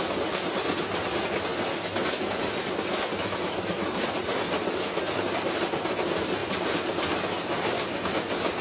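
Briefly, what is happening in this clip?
Front-loading washing machine on its spin cycle with a heavy weight in the drum: the badly unbalanced load shakes the whole machine into a loud, steady, rapid clatter and banging as it tears itself apart.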